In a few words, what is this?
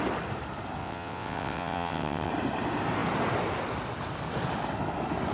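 ocean waves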